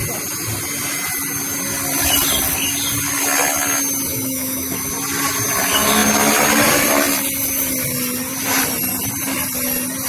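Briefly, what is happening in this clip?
KDS Agile 5.5 electric radio-controlled helicopter flying overhead: a steady high motor and rotor whine that bends up and down in pitch as it manoeuvres.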